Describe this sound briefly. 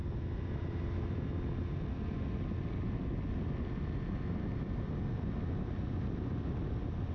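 Yamaha R3's parallel-twin engine with a LeoVince LV10 exhaust, held at high rpm near top speed, around 110 mph, under heavy wind rush on the microphone.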